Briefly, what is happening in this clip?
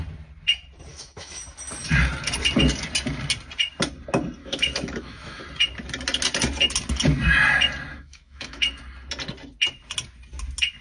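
A brass compression fitting on copper pipe being handled and tightened with two pairs of grips: irregular metallic clicks and clinks, with a few short scraping stretches as the nut is turned.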